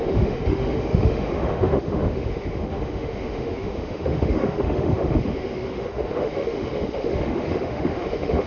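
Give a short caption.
Freight train of bogie box wagons rolling past on the rails: a steady rumble of wheels on track with irregular knocks, slowly fading as the train draws away.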